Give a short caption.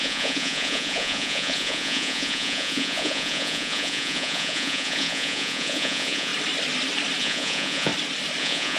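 Red fox eating dry food from a stainless steel bowl: small crackly crunches and clicks over a steady hiss.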